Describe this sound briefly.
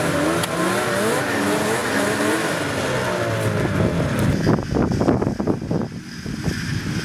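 An engine revving.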